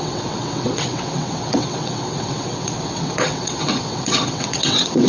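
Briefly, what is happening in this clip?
Sharp clicks and taps of a pizza-cutter wheel on a wooden board as it is run through a sheet of dough, a few at a time.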